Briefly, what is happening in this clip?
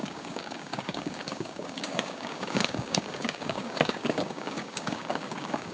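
Horses' hooves clip-clopping faintly on a rocky trail as a string of horses walks: scattered, irregular clicks of hooves striking loose stone.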